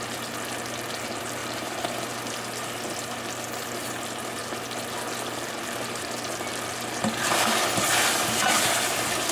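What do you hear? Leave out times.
Mango pieces sizzling in a thick, bubbling syrup of sugar and roasted cumin in a pot on medium heat as it cooks down and thickens.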